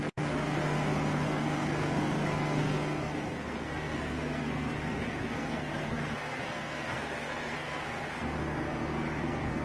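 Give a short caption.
Drilling-rig machinery running steadily: a constant low hum under a broad machine noise.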